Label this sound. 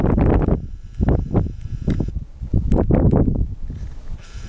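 wind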